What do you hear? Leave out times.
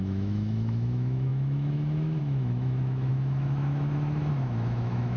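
Mitsubishi Lancer Evolution X's turbocharged 2.0-litre four-cylinder heard through a Buschur Racing 3-inch stainless catback exhaust with quiet muffler.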